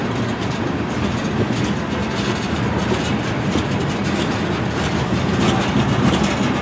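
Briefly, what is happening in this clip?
Covered hopper cars of a freight train rolling past, the steady running noise of steel wheels on the rails.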